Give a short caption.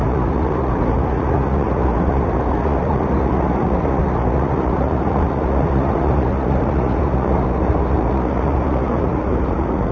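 Muddy floodwater rushing over a small concrete check dam on a river running high after heavy rain, a steady, dense rush with no let-up.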